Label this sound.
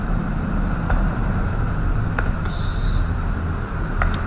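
computer mouse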